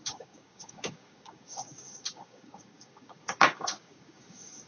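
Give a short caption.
Light handling noises of small parts being worked by hand: scattered soft clicks and scratches.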